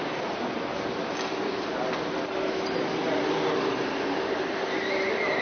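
Indistinct chatter of several people talking in a large hall. A faint steady tone joins about one and a half seconds in.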